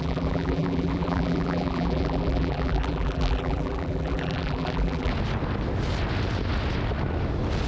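Heavy, steady wind noise buffeting the microphone of a helmet-mounted action camera on a motorcycle cruising at about 88 km/h.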